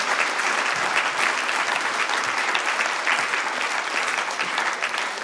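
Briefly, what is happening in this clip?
Audience applauding: a long round of clapping from a large crowd.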